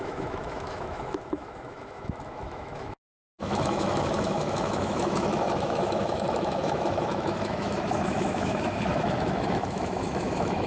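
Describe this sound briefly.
A small homemade engine rig with a spinning flywheel runs steadily with a fast mechanical rattle as it is vibration-tested, clamped to a workbench.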